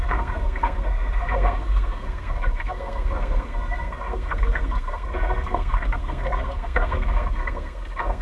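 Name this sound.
wind and water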